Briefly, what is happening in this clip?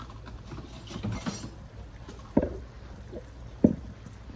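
Chicken pieces cooking in oil and their own juices in a pot, spluttering.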